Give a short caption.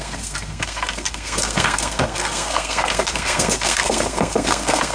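Clicks and knocks of paintball gear being handled on a wooden table.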